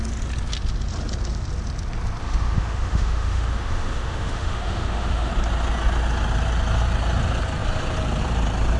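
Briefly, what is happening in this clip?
Street traffic: trucks and cars driving past on a rough road, a steady low rumble that swells and fades as they pass.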